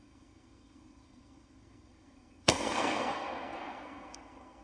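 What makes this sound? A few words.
rifle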